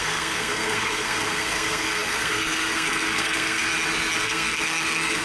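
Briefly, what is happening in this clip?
Small electric motor driving a rose engine lathe's cutting frame through a round belt, running steadily as the cutter works the piece.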